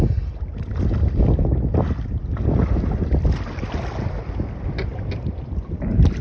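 Wind buffeting the microphone: an irregular, gusty low rumble that swells and drops, with a few faint ticks.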